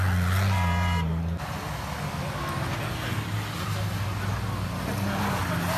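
SUV engine running hard at a steady high note as the vehicle spins its wheels in soft sand, the note dropping away about one and a half seconds in. A short high-pitched tone sounds about half a second in, and a hiss of sand spray and wheel noise builds toward the end.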